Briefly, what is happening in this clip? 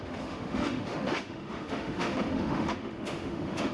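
Caboose wheels running over jointed track: a steady rumble with a quick, uneven run of clicks as the wheels cross the rail joints.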